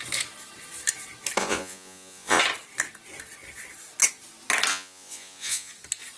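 Metal sway bar end links and small metal parts clinking and knocking on a workbench as they are handled and set down, a string of irregular sharp clinks, the loudest a little under two and a half seconds in.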